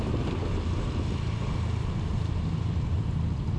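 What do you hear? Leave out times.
Scooter riding along a rain-wet road, heard from the rider's seat: a steady engine note with the hiss of tyres and road noise.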